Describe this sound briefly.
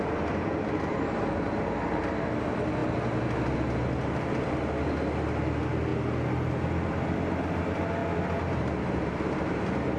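Cummins ISL diesel engine of a 2006 Gillig Phantom 40-foot transit bus running. It is loud and steady, and its low hum shifts a little in pitch now and then.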